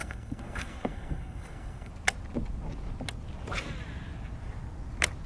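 A baitcasting rod and reel being cast and retrieved: three sharp clicks a couple of seconds apart, with soft swishes between them.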